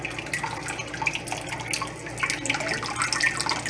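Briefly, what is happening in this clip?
Boiled sea moss liquid dripping and trickling through a fine mesh strainer into a steel pot as the strainer is moved about to press out the last of the liquid.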